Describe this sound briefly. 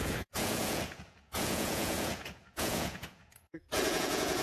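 Full-automatic rifle fire, mostly AR-15-style rifles: a string of long, rapid bursts, one after another. Each burst stops abruptly before the next begins.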